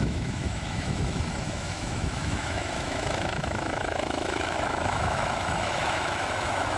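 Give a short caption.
Eurocopter EC135P2+ helicopter hovering just above the ground: the steady, loud running of its twin turboshaft engines, main rotor and shrouded Fenestron tail fan.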